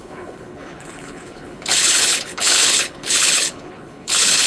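Metal being worked on a lathe: after a low, steady stretch, a run of short scraping strokes, five of them about two-thirds of a second apart, starting about one and a half seconds in.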